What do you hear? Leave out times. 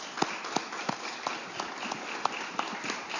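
Audience applause.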